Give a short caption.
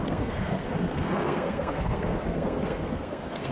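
Kayak paddle strokes splashing in fast-flowing river water, with water rushing around the hull.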